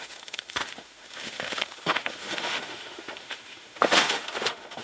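Footsteps crunching on loose gravel and dry soil while a heavy plastic office printer is carried. About four seconds in comes the loudest part, a gritty scrape and crunch as the printer is set down on the ground.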